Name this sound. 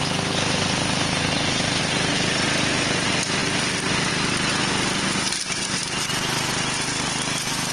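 ATV mower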